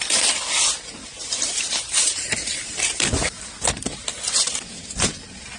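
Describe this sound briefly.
Dry corn plants rustling and crackling while corn is picked by hand, with many sharp snaps and knocks among the rustle.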